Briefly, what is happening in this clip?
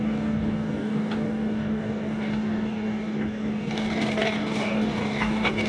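Backhoe loader engine running steadily with a constant hum while a Dipperfox SC600 stump crusher breaks up a tree stump, giving scattered sharp cracks of splitting wood.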